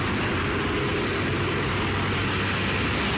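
Steady rushing background noise with a low hum underneath, unchanging in level.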